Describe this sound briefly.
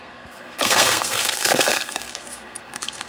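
Homemade paradichlorobenzene moth bar crushed and crumbled by hand: crisp crunching and crackling of the crystals in several bursts.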